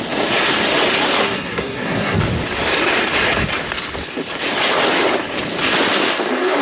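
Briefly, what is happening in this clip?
Wind rushing over the microphone and skis hissing and scraping on snow during a downhill ski run. The scraping swells louder several times.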